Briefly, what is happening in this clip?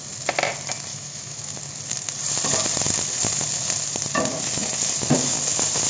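Sliced leeks sizzling in hot oil in a nonstick frying pan, with a spatula scraping and stirring them now and then.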